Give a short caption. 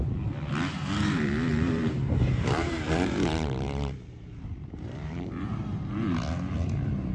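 Motocross dirt bike engines revving hard, their pitch rising and falling again and again as the throttle is opened and closed on the track.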